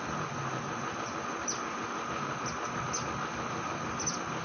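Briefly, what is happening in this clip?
A motor vehicle passes.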